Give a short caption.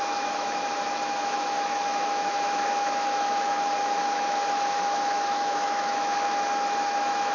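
Steady hum and water hiss of reef-aquarium circulation pumps.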